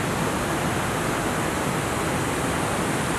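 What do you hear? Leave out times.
Water rushing over a low river weir in a steady, even roar of white water. The river is running high with spring snowmelt.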